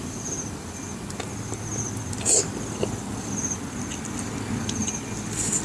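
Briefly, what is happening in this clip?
Mouth sounds of a man eating grouper head by hand.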